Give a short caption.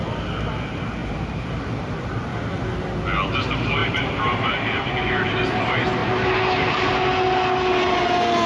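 Honda-powered IndyCar approaching down the front straight at qualifying speed.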